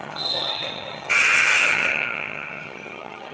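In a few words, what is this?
whistle, buzzer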